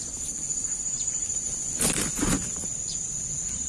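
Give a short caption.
Red junglefowl roosters.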